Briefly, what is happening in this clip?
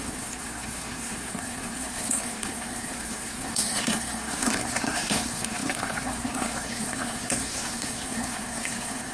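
Shrimp and vegetable soup simmering in an aluminium pot on the stove: a steady bubbling hiss, with scattered sharp clicks and a short run of taps late on.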